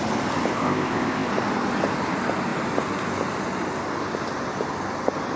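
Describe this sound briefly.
Road traffic going by.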